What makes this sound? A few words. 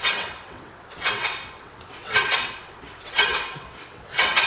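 barbell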